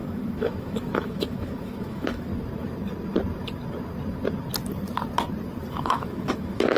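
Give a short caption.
Close-miked chewing and mouth sounds.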